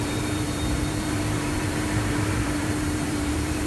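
Steady machinery hum of a processing plant: a low drone with one steady tone above it and an even hiss.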